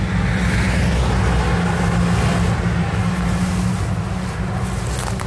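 A car passing on a nearby road, its tyre and engine noise swelling and slowly fading over a steady low rumble. Near the end, a run of short crackles and rustles begins.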